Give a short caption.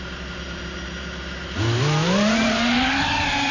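FPV quadcopter's brushless motors spinning steadily at idle.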